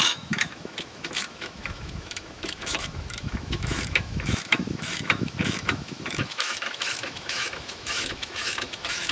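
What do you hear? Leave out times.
Socket ratchet wrench clicking in quick runs as bolts on a steel trailer-tongue bracket are worked, mixed with sharp metallic clinks of tools and hardware.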